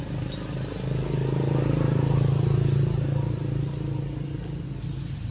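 A motor vehicle's engine going by, a steady low hum that grows louder to about two seconds in and then fades.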